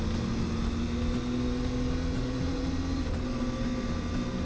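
Motorcycle engine running at a steady cruise while riding, with wind and road noise.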